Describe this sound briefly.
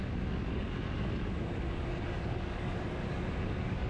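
Motorcycle engine pulling away from a stop, its pitch climbing fast.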